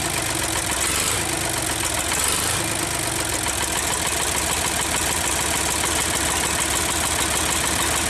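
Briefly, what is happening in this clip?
Ford 4000 three-cylinder diesel engine, mounted on a stand rather than in the tractor, running at a steady idle.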